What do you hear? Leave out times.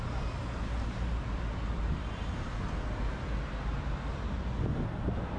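Busy city street traffic: cars and buses running past in a continuous rumble.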